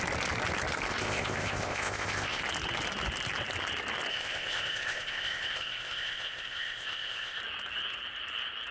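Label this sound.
applause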